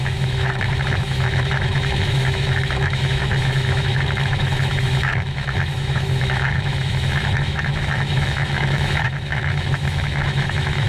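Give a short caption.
Champion bass boat running at speed through choppy water: the outboard engine's steady drone under wind on the microphone and the hull slapping and spraying through the waves.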